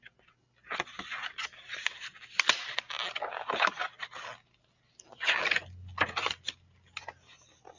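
A paperback picture book being handled and opened: the cover and pages rustle and scrape, with a few sharp clicks, in two spells.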